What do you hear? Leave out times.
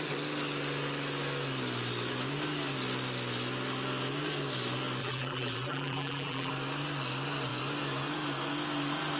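International Harvester pulling tractor's diesel engine at full throttle under load, its pitch wavering as it pulls.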